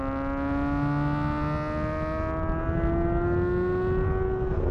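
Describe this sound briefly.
2023 Kawasaki ZX-6R's 636 cc inline-four engine running under way.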